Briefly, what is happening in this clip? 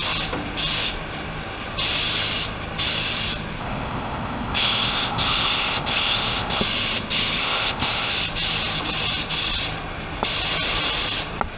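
ANI R160 mini HVLP spray gun with a 1.2 mm tip spraying black paint: a hiss of compressed air and atomised paint that starts and stops as the trigger is pulled and released.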